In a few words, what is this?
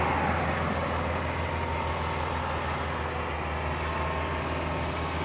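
tractor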